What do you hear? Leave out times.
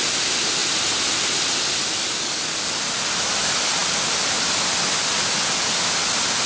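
Mountain waterfall pouring over rock into a plunge pool.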